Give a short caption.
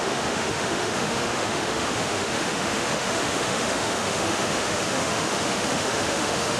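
Roaring River cascading steadily over a jumble of boulders at a waterfall.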